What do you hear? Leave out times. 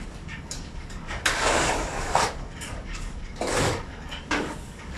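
Intermittent handling noise as LED video-wall modules are fitted to a steel frame.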